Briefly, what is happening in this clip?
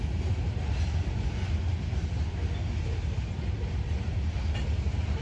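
Grain train's covered hopper cars rolling past: a steady low rumble of steel wheels on rail with occasional sharp clicks.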